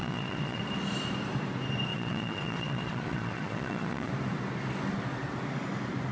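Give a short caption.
R142 subway train pulling into the station: the rumble of its wheels on the rails builds as it comes in.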